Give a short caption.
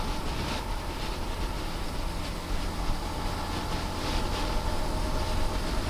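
Yamaha motorcycle engine running steadily as it is ridden along the road.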